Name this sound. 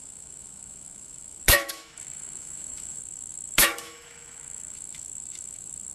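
rifle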